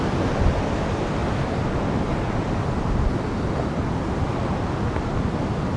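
Whitewater rapids on a rocky river, a steady rushing noise with no break.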